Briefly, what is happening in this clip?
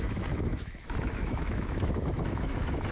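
Mountain bike riding down a dirt trail: wind buffeting the microphone over the rattle of the bike and the tyres on dirt.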